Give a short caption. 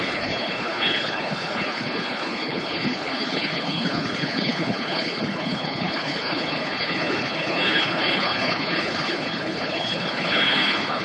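A Boeing 727-227 Advanced's three Pratt & Whitney JT8D turbofans running as it taxis.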